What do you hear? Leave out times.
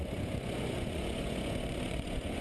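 Go-kart engine running steadily under power while racing, heard up close from on board the kart.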